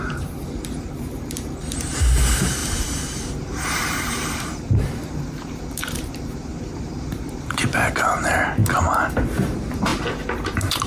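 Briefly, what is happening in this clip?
Small plastic clicks and rubbing from hands working the parts of a 6-inch plastic action figure.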